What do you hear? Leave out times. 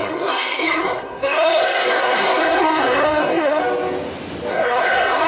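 Multi-chime air horn of IORY 4072, an EMD SD40T-2 locomotive, blowing a series of long and short blasts for a grade crossing. The chord drops in pitch as the locomotive passes, and the horn keeps sounding as the freight cars roll by.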